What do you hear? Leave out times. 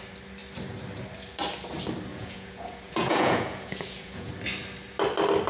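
Utensils knocking and scraping against a large aluminium pot and a ceramic plate as a whole roast chicken is lifted out of the pot onto the plate: several separate clanks.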